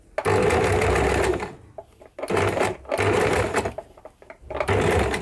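Domestic electric sewing machine stitching in short runs: four bursts of about half a second to a second and a half each, with brief pauses between them as small folded frills are stitched down one by one.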